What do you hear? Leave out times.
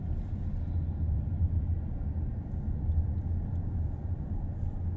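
Steady low road and engine rumble inside a moving car.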